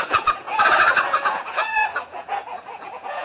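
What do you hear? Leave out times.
Backyard hens clucking and squawking over and over.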